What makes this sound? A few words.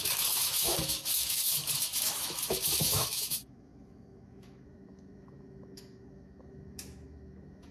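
aluminium foil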